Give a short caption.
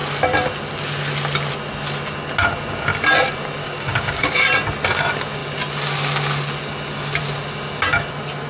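Beaten egg and egg-soaked bread frying in a nonstick pan.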